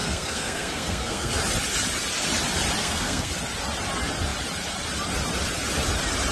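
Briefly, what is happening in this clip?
Heavy swell surf breaking and washing up a sandy beach in a steady rush. Wind buffets the microphone.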